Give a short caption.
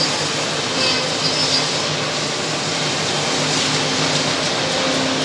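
Three-head CNC mortising machine running, its spindle motors giving a steady mechanical noise.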